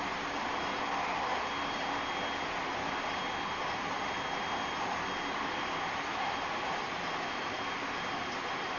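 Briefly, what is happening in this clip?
JR West 223 series 5000-subseries electric multiple unit with Mitsubishi IGBT inverter drive, running at a steady speed and heard from inside the passenger car: an even rolling rumble and rail noise with a thin, steady high tone throughout.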